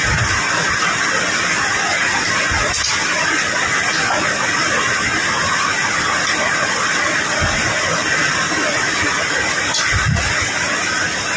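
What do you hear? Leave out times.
A steady background hiss. Over it come a few soft, scattered knocks and clicks from hands and fingers working rice and fish on plastic plates.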